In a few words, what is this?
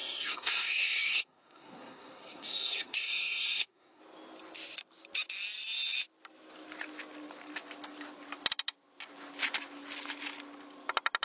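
drill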